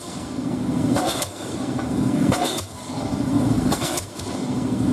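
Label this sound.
pile driver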